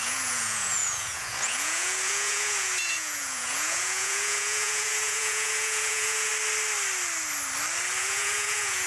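Electric drill drilling into a carburetor's stripped air screw: the motor spins up briefly and stops, then runs again with its speed dipping twice under load before winding down near the end.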